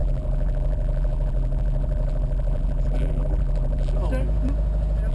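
Rally car engine running steadily at a standstill, heard loud and low from inside the cabin.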